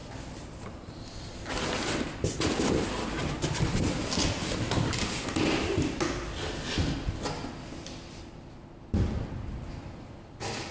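Handling noise while unboxing a belt sander: paper and cardboard rustling with scattered knocks, then a thud about nine seconds in and a louder knock right at the end.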